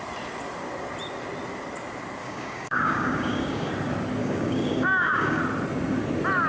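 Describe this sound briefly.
A flock of gulls and crows calling: repeated harsh caws and cries, some in quick runs of several, with a few short high chirps among them.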